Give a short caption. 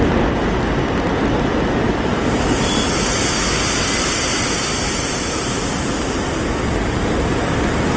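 Steady noise of a jet aircraft in flight, heard from inside the aircraft.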